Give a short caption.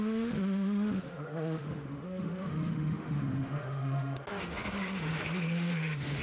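Rally car engines running hard through a tight bend, the pitch repeatedly rising under acceleration and dropping on each gear change and lift-off.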